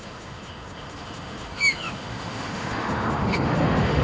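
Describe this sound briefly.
Variable oystercatchers giving short piping calls again and again over waves washing across rocks.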